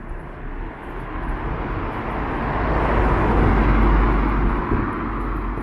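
A car driving past close by. The sound swells to a peak about four seconds in, then fades as the car moves off down the street.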